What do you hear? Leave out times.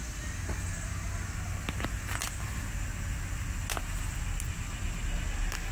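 Popcorn kernels popping on hot charcoal under a grill grate: about nine sharp pops at irregular intervals, some in quick pairs, over a steady low rumble.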